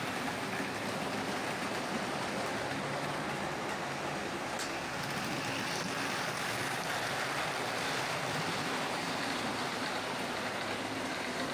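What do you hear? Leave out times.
OO scale model trains running on the layout's track: a steady rolling hiss of wheels and motors.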